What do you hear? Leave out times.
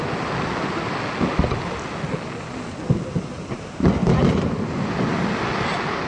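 Fireworks display: aerial shells bursting.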